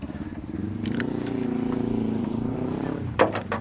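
A motor vehicle engine running nearby, swelling over about two seconds and then fading, as a vehicle passes or pulls through the car park. Near the end come a few sharp clacks, like folding metal furniture being handled.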